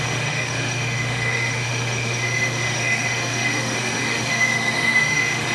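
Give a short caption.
Running centrifugal chiller plant machinery: a loud, steady low hum with steady high-pitched whining tones over a hiss.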